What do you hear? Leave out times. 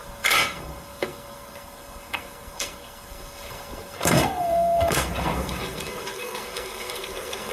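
Cassette deck of a Mars JR-600 boombox: a run of clicks and clunks as a tape goes in and keys are pressed.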